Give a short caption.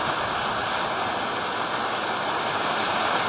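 Heavy rain pouring steadily in a thunderstorm, an even hiss with no thunderclaps.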